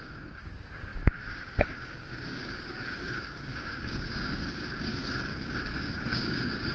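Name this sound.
sailboat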